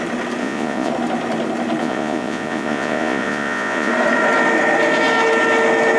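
Ronco rotisserie oven running with its spit motor turning a turkey breast: a steady hum with several held tones over a hiss, a little louder from about three and a half seconds in.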